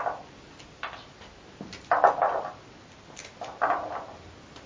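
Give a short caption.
Fresh green beans being trimmed and cut by hand with a small knife.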